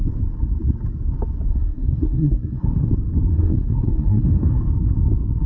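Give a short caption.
Wind buffeting an action camera's microphone on open water: a loud, low rushing noise that rises and falls in gusts.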